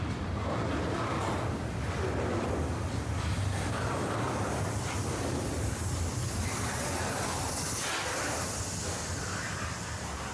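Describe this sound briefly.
Metra commuter train going by.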